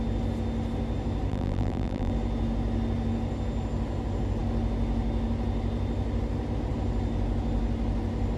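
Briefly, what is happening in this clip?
Diesel engine running steadily at an even idle, with a constant hum.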